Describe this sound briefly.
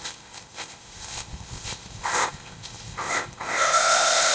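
Footsteps rustling through dry grass and leaves.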